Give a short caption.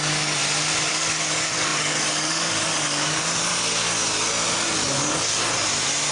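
Methanol-fuelled Super Stock pulling tractor engine running flat out under full load while dragging the weight sled, with a high steady whistle over it. The pitch holds nearly steady, wavering slightly as the tractor bogs and recovers.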